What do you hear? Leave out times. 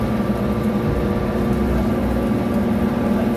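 Cylinder-head surface grinder resurfacing a Mitsubishi 4M40 cylinder head: a steady machine hum with several constant tones, and the hiss of the large grinding wheel cutting the head's face under coolant spray.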